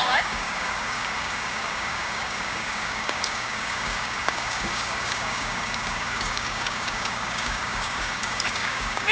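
A saddled horse walking while being led on a lead rope, its hooves giving a few soft, irregular steps over a steady background hiss. Short bits of voice come at the very start and near the end.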